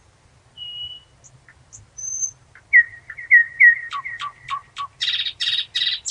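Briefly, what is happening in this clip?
Thrush nightingale singing.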